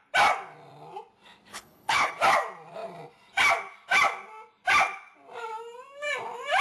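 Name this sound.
dog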